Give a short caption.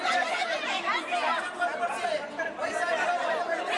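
A crowd of angry people shouting and arguing over one another all at once, loud and without a break.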